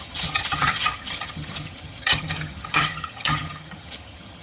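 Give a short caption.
A maple log being levered up a plank ramp into a pickup bed with a steel cant hook.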